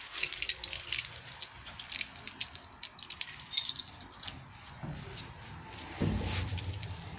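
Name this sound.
metal jingling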